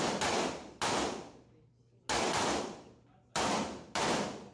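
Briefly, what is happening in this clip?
About a dozen Glock 17 9mm pistol shots from several shooters firing at once on an indoor range, at uneven intervals and sometimes in quick pairs, each sharp report trailing off in a long echo.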